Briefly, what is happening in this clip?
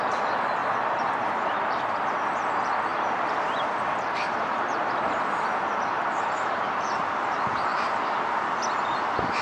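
Jet engine noise of a Boeing 767-300ER airliner on approach, a steady rushing sound that slowly fades as the aircraft flies away. Faint bird chirps sound over it.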